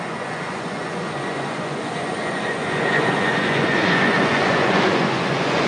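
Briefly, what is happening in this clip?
Jet airliner's engines climbing out after take-off, a rushing roar that grows steadily louder as the plane passes overhead.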